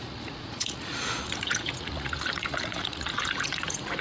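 Warm Milo's sweet tea poured from a bottle over a glass full of ice cubes: the liquid splashes and trickles while the ice gives off scattered short clicks.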